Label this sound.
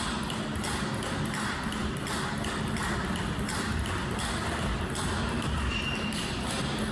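table tennis ball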